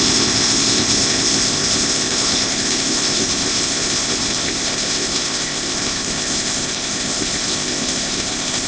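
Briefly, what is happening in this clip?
Kitchen sink faucet running steadily, water pouring into the sink with an even hiss that doesn't change.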